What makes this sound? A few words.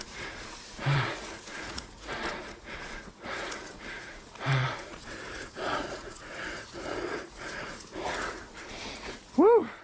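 breathing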